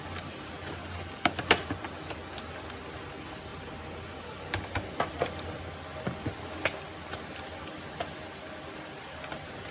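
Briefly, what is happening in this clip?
Scattered sharp clicks and light knocks of a plastic laptop keyboard and top case being handled, unclipped and lifted off during disassembly.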